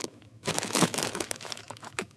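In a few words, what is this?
crumpling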